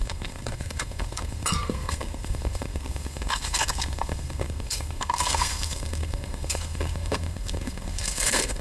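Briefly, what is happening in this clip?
Coffee being made by hand: a spoon clinking against a metal mug, with a coffee jar and a vacuum flask being opened and handled, as scattered clinks, knocks and short scrapes.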